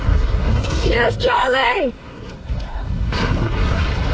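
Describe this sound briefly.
Wind rushing over the handlebar camera's microphone with the rumble of mountain bike tyres on a fast gravel and dirt trail descent.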